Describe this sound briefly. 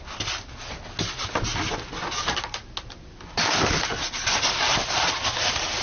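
Packaging being handled: paper and wrapping rustling in short bursts.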